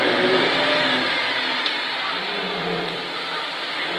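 Engine of a zoo safari bus running as it pulls away, its steady noise easing off a little, with faint voices of onlookers underneath.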